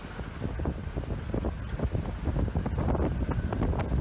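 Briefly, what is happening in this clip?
Jeep engine running steadily at low speed.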